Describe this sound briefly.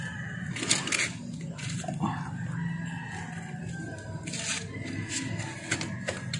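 Roosters crowing repeatedly in the background, long drawn-out calls overlapping one another. Scattered clicks and knocks of metal parts being handled.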